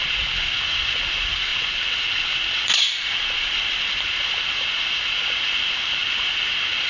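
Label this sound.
air rifle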